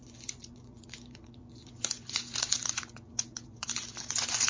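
Clear plastic bags of square diamond-painting drills being handled and crinkled. The crackling is sparse at first and grows dense from about two seconds in, over a steady low hum.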